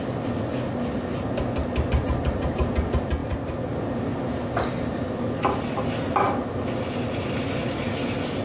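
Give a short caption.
Stencil brush pouncing paint through a stencil onto wood.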